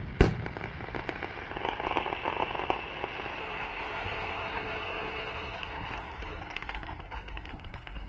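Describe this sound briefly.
Fireworks bursting in the air.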